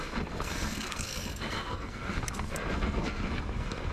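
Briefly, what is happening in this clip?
Mountain bike being ridden over a rough trail: steady tyre and riding noise with frequent clicks, knocks and rattles from the bike.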